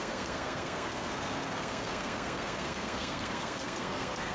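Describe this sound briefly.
Heavy rain pouring steadily: a dense, even hiss with scattered faint ticks of drops striking hard surfaces.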